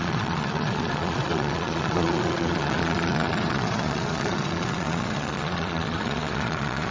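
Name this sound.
tractor engine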